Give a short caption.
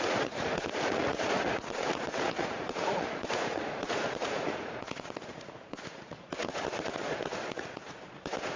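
Firework cake firing: a rapid run of shots and bursts with dense crackling. It comes in three waves.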